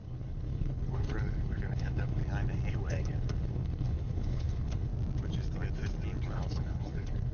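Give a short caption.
Tyres on a gravel road heard from inside a moving car.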